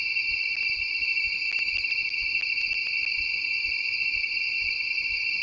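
Steady, high-pitched chorus of night insects, an unbroken shrill drone with a few faint clicks.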